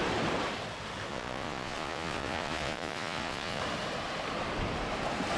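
Small surf washing onto a sandy beach, with a louder wave surging in at the start, and wind rumbling on the microphone.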